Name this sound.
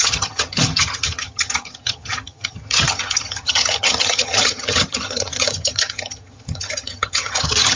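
plastic packaging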